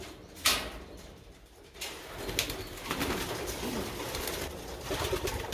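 Racing pigeons cooing inside their loft, with low coos that rise and fall in the second half. A sharp knock comes about half a second in.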